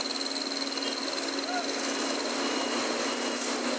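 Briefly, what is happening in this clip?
Case road roller's engine running steadily.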